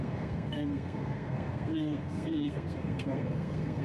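Steady interior running noise of a GWR Class 802 train at speed, a low rumble throughout. Snatches of passengers' voices come and go over it.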